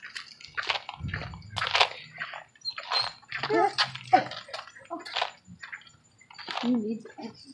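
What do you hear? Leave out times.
Rustling, scraping and knocking of a handheld phone being carried while walking, in short irregular bursts, with a few brief spoken words in between.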